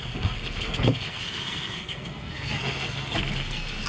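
Tamiya Super Clod Buster RC monster truck driving over sand: the whine of its electric motors and gears rises as it speeds up, with a knock about a second in.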